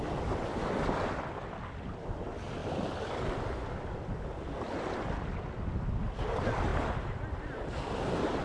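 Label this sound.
waves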